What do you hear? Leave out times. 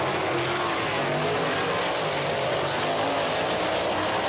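Several winged dirt-track sprint cars racing, their V8 engines running at high revs, with the engine note rising and falling as the cars go through the turns and down the straights.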